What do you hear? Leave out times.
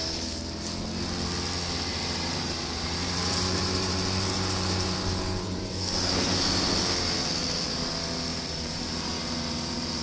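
Tractor engine running steadily as it pushes through deep snow.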